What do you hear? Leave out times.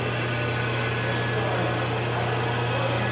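Duplex tool post grinder's 2.2 kW three-phase electric motor running steadily: a constant low hum with several steady whining tones above it. A few short knocks break in.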